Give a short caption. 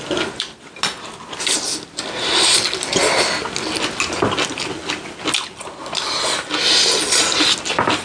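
Eating at a table: chopsticks and spoons clicking and scraping against dishes, with bursts of chewing.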